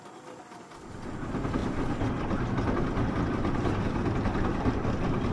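A motorboat's engine running steadily, coming up loud about half a second in.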